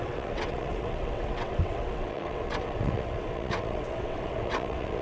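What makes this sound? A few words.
clock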